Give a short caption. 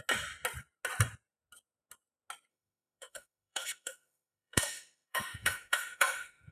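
Irregular clusters of short clicks, taps and crinkles from hands handling food in a stainless steel pot and on a plastic sheet.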